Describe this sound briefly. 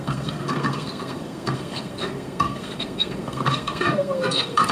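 A grommet being soldered onto a steel washer with a soldering gun: irregular small clicks and crackles as the solder and flux heat and the metal pick presses and scrapes on the washer.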